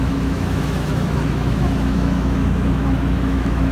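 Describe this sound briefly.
Tour boat's engine running steadily: a constant low drone with a steady hum, with wind and water noise over it.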